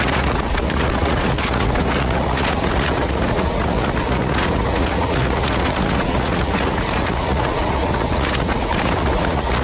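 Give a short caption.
Indian Railways passenger train running at speed, heard from an open coach door or window. Wind buffets the microphone over a steady low rumble, and the wheels click and rattle on the track throughout.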